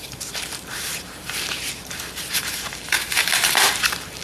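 Padded paper mailer being opened: faint rustling, then a quick run of sharp crinkling and tearing noises about three seconds in.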